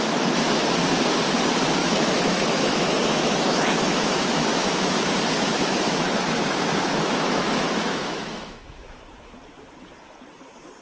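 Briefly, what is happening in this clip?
Small waterfall pouring into a pool on a rocky mountain trout stream: a loud, steady rush of water.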